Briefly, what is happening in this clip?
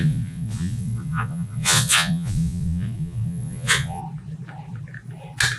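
Small magnetic balls snapping and clicking together as they are placed, irregular sharp clicks, some single and some in quick clusters. A steady low hum runs underneath.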